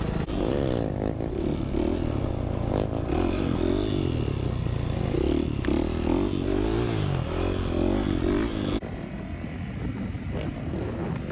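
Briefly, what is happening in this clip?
Motorcycle engines running and revving, the pitch rising and falling.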